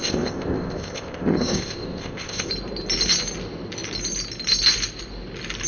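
Metal leg-shackle chains clinking and rattling in repeated short bursts, roughly every half second, as if dragged along by a walking person.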